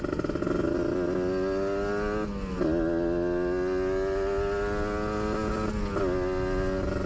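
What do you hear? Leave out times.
Kawasaki Ninja RR motorcycle engine accelerating through the gears, its pitch climbing in each gear and dropping back at each shift, over steady wind and road noise.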